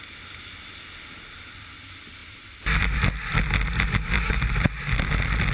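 Iceboat sailing at speed, heard from a camera mounted on its hull: a steady low hiss, then about three seconds in a sudden loud rush of wind buffeting the microphone, with a heavy rumble underneath.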